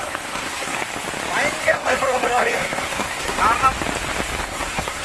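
Heavy monsoon rain pouring onto floodwater, a steady hiss of drops pelting the water's surface.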